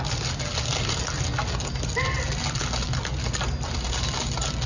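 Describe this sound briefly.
Crumpled parchment paper rustling and crackling in small scattered bursts as it is pressed and pleated around the inside wall of a round metal cake tin, over a steady low hum.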